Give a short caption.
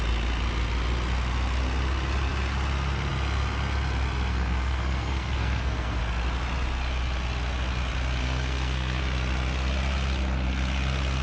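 Mahindra Arjun 555 tractor's diesel engine running steadily under load while pulling a trolley heaped with sand.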